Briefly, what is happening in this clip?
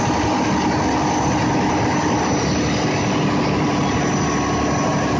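MAN D2842 V12 twin-turbo marine diesel engine running loudly and steadily.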